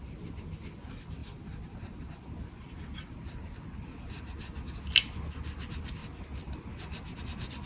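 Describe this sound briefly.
A cloth rubbing over a small carved zelkova wood sculpture as beeswax is wiped into it: faint, scratchy strokes in short spells.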